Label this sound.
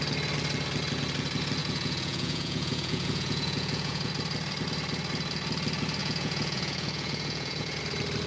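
motorcycle engine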